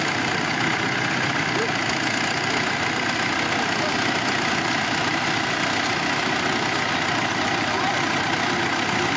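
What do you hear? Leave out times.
Nuffield 10/60 tractor's four-cylinder diesel engine running steadily, pulling a plough.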